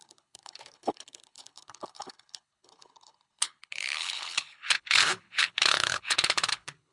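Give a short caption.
Small magnetic balls scraping and clicking as sheets of them are slid off a paper card onto a layer of balls, with a rustle of the paper.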